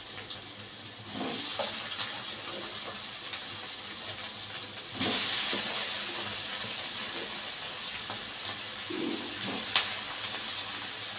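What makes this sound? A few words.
frying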